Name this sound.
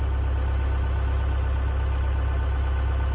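engine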